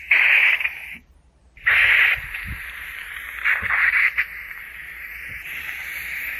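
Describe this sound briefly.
Hissing spray of air let off in four short bursts.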